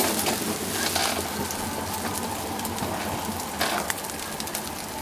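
Alpine coaster sled running down its steel tube track: a steady rumble of the wheels on the rails, with a few short clicks and rattles.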